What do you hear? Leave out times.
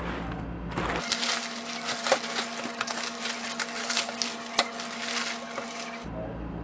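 Plastic shrink-wrap crinkling while small plastic juice bottles are pulled from a multipack and set down on a wooden table, with many light clicks and knocks.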